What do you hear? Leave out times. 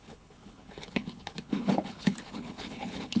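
Light handling noise.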